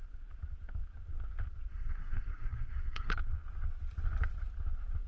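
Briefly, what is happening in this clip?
Mountain bike descending a dirt singletrack: tyres rolling over dirt and loose stones, the bike rattling with scattered clicks and knocks, and a heavy wind rumble on the camera microphone throughout.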